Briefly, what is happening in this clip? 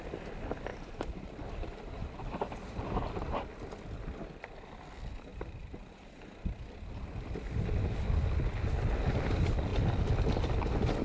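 Mountain bike descending a rough dirt trail: tyres rolling over dirt and stones, with wind rushing over the action camera's microphone and a light rattle of small clicks from the bike.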